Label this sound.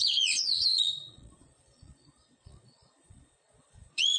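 magpie-robin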